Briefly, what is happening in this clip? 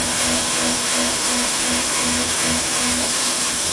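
Cordless power tool with a 7 mm socket on an extension running steadily to back out a dash panel screw, its motor giving an even hum.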